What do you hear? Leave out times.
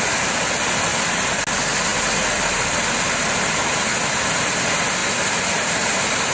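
Storm-sewer overflow surging up through a grating into a small beck: steady rushing and churning of water. The sewer is overflowing under sustained autumn rain.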